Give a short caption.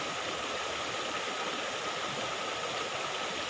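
Shallow stream rushing steadily over rocks and a low weir.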